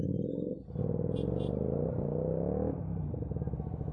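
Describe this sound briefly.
Sport motorcycle with an aftermarket exhaust running at low revs in slow traffic.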